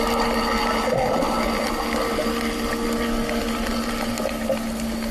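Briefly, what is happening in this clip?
Muffled underwater sound through an action camera's waterproof housing while snorkeling: water surging and bubbling in repeated bursts.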